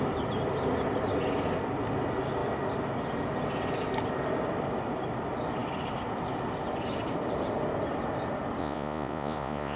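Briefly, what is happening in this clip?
Airbus A321neo jet airliner on approach, its CFM LEAP-1A turbofans making a steady broad rumble that slowly fades as the aircraft moves away.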